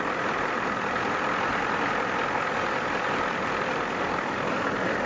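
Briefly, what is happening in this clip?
Ford Econoline van's engine idling steadily, just started on jumper cables.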